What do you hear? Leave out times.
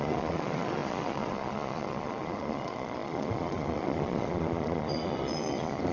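Steady road-traffic and engine noise in busy street traffic.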